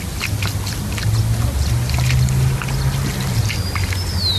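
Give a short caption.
Water poured from a plastic jug splattering onto a bare foot and grass.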